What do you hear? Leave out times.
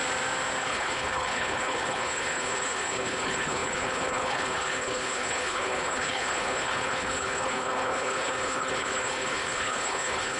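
Model airplane's motor and propeller running steadily in flight, heard from a camera on the plane: a steady whine whose pitch shifts slightly now and then, over rushing wind.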